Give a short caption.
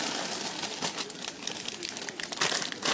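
Clear plastic wrappers of squishy toys crinkling in irregular bursts as the packets are picked up, shifted and set down.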